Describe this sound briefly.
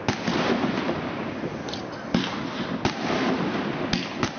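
A fireworks cake (multi-shot battery) firing aerial shells that burst in the sky.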